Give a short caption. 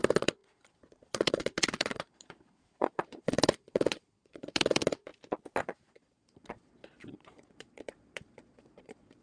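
Flathead screwdriver tip tapped against a triangle-head security screw in a metal chassis to knock it loose, in short rattling bursts of rapid metal-on-metal strikes.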